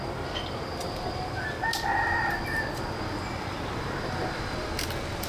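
A rooster crowing once, about one and a half seconds in: a short crow lasting about a second over a steady high hum in the background.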